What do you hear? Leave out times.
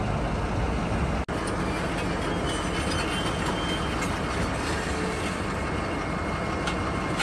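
Cat D11R crawler bulldozer's diesel engine running with its steel tracks clanking and squealing.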